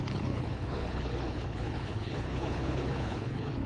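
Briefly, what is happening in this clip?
ATV (four-wheeler) engine running while being ridden along a dirt trail, its engine note stepping up and down several times as the throttle changes.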